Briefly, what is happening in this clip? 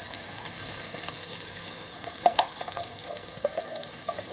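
Tinned baked beans in tomato sauce landing in a hot frying pan of sautéed vegetables, sizzling steadily.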